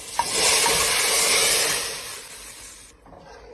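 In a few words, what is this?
sizzling oil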